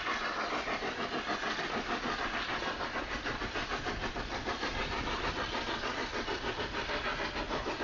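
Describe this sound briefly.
Hunslet saddle tank steam locomotive under way with a passenger train, its exhaust beating steadily, over a low rumble.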